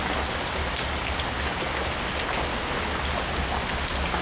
富陽自然生態公園, 大安區, Taipei City - Rain and Thunder
Thunder, in the park, Rainy Day, Abandoned military trenches
Zoom H2N MS+XY
Da’an District, Taipei City, Taiwan, 4 July